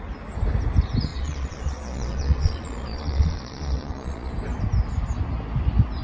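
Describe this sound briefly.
Small birds chirping and singing in quick short calls, over an irregular low rumble of wind buffeting the microphone.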